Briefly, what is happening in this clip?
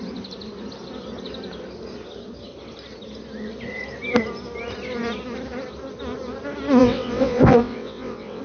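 Honeybees buzzing in a steady, even hum over an opened hive.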